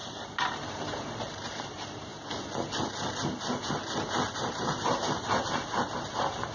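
A kitchen knife sawing through the crust of a soft bread roll, short rasping strokes at about three a second. A single sharp click comes just under half a second in.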